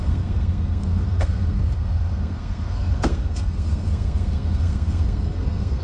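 Steady low rumble of street traffic, with a few sharp chops of a cleaver into roast meat on a wooden chopping block.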